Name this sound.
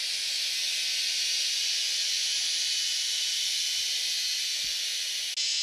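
cicadas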